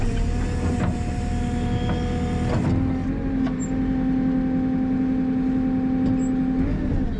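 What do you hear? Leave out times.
Backhoe loader's diesel engine running, its pitch shifting up and down several times, with knocks and rattles over it.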